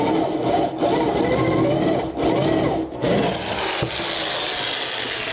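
Electric drill with a step drill bit cutting into thick steel plate at slow speed under heavy pressure. The motor runs steadily under a whine that wavers in pitch, with a few brief pauses.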